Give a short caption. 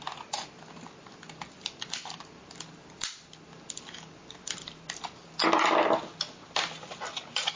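Plastic casing of a laptop battery pack being pried and cut apart with cutters: a run of clicks, creaks and scrapes.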